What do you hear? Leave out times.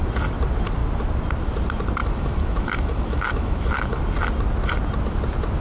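Helle Eggen knife cutting into a stick of green wood.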